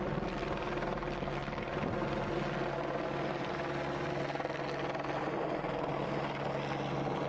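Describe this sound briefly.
Helicopter approaching and hovering overhead.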